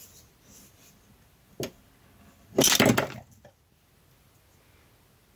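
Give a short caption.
Freed stepper motor and steel screwdrivers handled on a wooden workbench.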